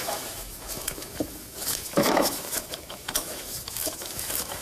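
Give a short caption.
Gloved hands lining up a negative battery cable terminal on a car battery: faint scattered clicks and rubbing of the cable and nitrile gloves.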